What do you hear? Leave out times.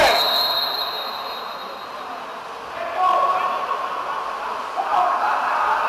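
Voices calling and shouting in a large indoor swimming-pool hall during a water polo game.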